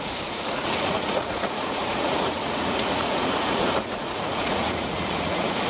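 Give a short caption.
Steady road and tyre noise heard from inside a moving vehicle.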